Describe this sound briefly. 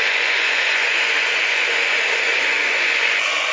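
Power tools shaping a steel file into a knife, heard in separate runs.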